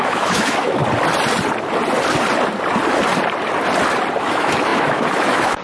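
Shallow river water running and rippling over stones close to the microphone, a steady rushing wash that cuts off abruptly near the end.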